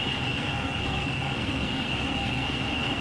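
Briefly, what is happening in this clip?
Steady mechanical hum with a thin, high whine held above it and no change in pitch or level.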